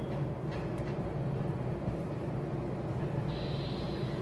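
Steady low background hum, with a few faint clicks about a second in and a short hiss near the end.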